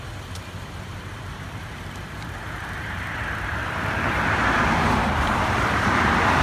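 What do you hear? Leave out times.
A car passing on the highway.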